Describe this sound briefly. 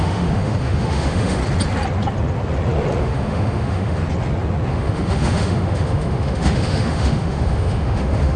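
Steady low rumble of city background noise, typical of distant road traffic.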